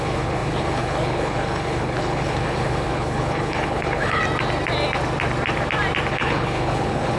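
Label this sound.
clapping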